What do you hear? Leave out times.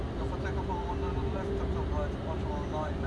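Airliner jet engines spooling up for takeoff heard in the cockpit: a low rumble under a whine that climbs steadily in pitch and grows louder as thrust comes up and the takeoff roll begins.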